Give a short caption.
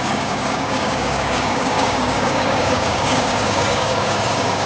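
Rambak cracker slicing machine, its 1/4 HP electric motor spinning a steel disc blade.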